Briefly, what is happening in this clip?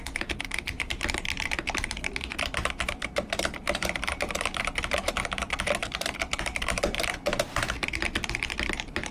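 Fast, continuous typing on a stock Drop CTRL mechanical keyboard with unlubricated switches and unmodified stabilizers: a dense clatter of key strikes.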